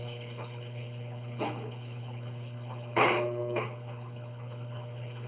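Electrolux LT15F top-loading washer filling: water runs into the tub as a steady hiss over a steady low hum, with two short louder sounds about one and a half and three seconds in. The machine fills without stopping at the set level because its level hose has slipped off the pressure switch.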